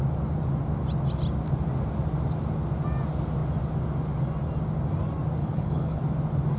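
Outdoor ambience: a steady low rumble with a few faint, brief bird chirps about a second in.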